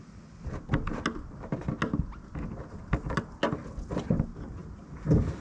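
A replacement windshield and its rubber gasket being pushed by hand into a truck cab's window opening: a string of irregular knocks and bumps starting about a second in.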